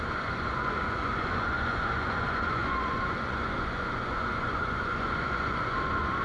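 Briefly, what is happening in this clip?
Motorcycle running at a steady cruise, engine drone mixed with wind rush on a helmet-mounted action camera's microphone.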